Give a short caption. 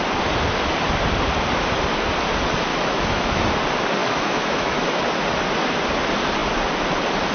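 Steady rush of a shallow, rocky river flowing in riffles over stones.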